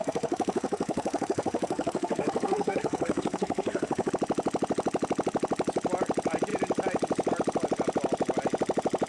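Kawasaki Lakota KLF300's air-cooled single-cylinder four-stroke engine idling steadily on a test bench, an even, rapid putter of firing pulses. It runs smoothly with no bad noises.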